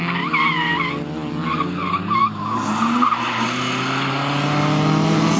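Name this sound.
race car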